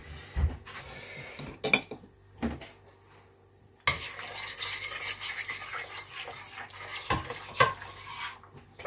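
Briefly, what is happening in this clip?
Kitchen clatter of utensils and dishes: a series of separate sharp knocks and clinks.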